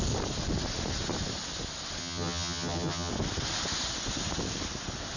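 Heavy surf pounding a rocky shore at a blowhole, loudest about the first half-second as a wave bursts up in a plume of spray, then a continuous crashing roar of broken water. Strong wind buffets the microphone throughout.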